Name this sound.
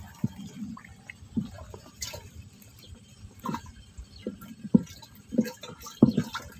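water splash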